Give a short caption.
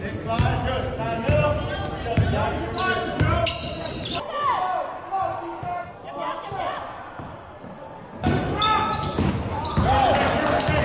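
Basketball game sounds echoing in a gymnasium.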